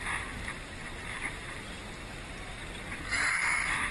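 Handling noise from a halibut being worked in a landing net aboard a kayak: a few faint scuffs, then a louder burst of rustling noise lasting under a second about three seconds in.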